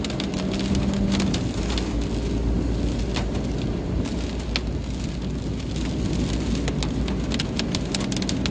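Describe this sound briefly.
Rain falling on a car's windshield and body, heard from inside the cabin: many single drops ticking over a steady low rumble of tyres on wet asphalt.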